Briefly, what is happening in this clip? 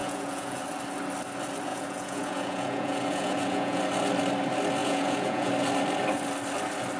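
Struers Tegramin-25 metallographic grinding-polishing machine running: the rotating specimen holder presses samples onto a spinning, water-fed SiC grinding paper (#2400 step), a steady grinding hiss.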